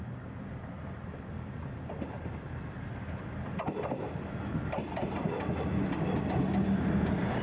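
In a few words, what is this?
train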